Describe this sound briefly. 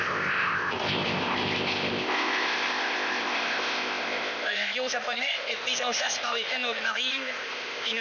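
Dense, noisy roar of aircraft engines from a 1940s newsreel soundtrack.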